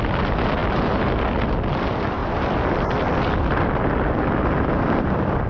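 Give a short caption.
Steady, loud wind rush and buffeting on the microphone of a camera mounted on a hang glider in flight, from the airflow past the glider.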